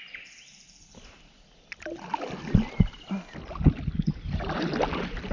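Paddle strokes splashing and dripping in the water beside an inflatable packraft, starting about one and a half seconds in, with a few dull knocks.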